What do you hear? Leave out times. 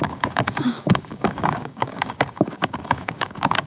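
Irregular clicks and knocks of a hand tool working at a blower-motor mounting bolt under a truck's dash, mixed with rubbing of a hand and sleeve close to the microphone.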